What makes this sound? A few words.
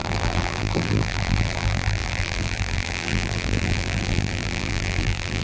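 fountain, traffic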